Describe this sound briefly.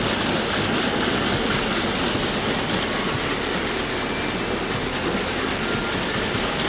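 Touch-free automatic car wash jetting high-pressure water over a car to rinse off the soap.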